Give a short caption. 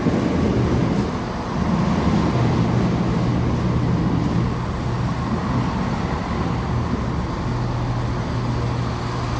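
CrossCountry Class 170 Turbostar diesel multiple unit running into the platform and braking to a stand, its underfloor diesel engines giving a steady low hum.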